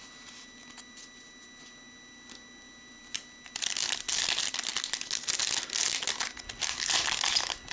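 Wrapper of a Topps Prime Football trading card pack crinkling and tearing as it is ripped open by hand, starting about three and a half seconds in and lasting about five seconds. Under it runs a faint steady high-pitched whine from a computer fan.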